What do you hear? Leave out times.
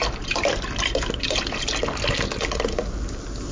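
Beer being poured into a pot of salted water.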